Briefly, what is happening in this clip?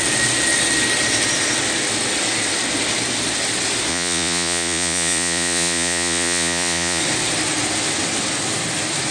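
Märklin H0 model BR 18 steam locomotive running with its compartment coaches: a steady rumble of the motor and of the wheels on the track.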